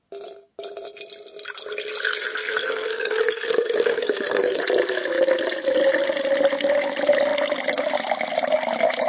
Pouring water from jug
drip, dripping, drop, drops, giessen, giesskanne, jug, kanne, liquid, por-out, pour, pouring, rain, raining, shower, splash, wasser, water, watering-can, wet